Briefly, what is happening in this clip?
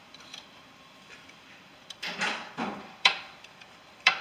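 Wrench working a 9/16 bolt at the back of an A/C compressor.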